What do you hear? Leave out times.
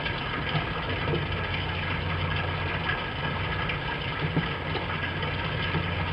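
Steady low hum under a faint even hiss, with a few faint soft clicks now and then.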